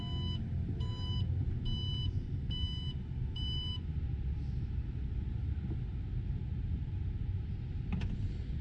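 Power liftgate of an Alfa Romeo Stelvio closing: five short warning beeps, a little under a second apart, as it starts to move, then two sharp clicks near the end as it latches shut. A steady low rumble runs underneath.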